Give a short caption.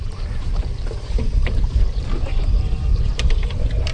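Low, steady rumble of wind on the microphone in an open bass boat, with a few light clicks and knocks as a largemouth bass is handled, unhooked and put toward the livewell.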